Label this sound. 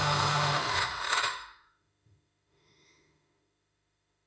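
hand blender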